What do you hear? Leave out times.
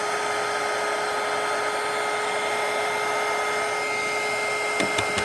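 Handheld hair dryer running steadily, blowing air onto a drone LiPo battery pack: an even rush of air with a faint steady whine.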